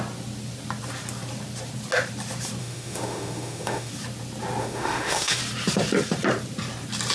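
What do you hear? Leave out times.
Small cardboard knife box handled and opened by hand: a pair of sharp knocks, a single click.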